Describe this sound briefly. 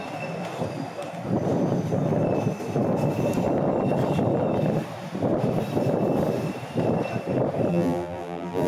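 Passenger train running at speed, heard from an open window of a coach: steady wheel-and-rail noise mixed with rushing wind.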